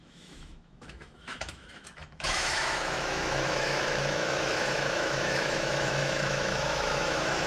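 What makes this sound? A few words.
reciprocating saw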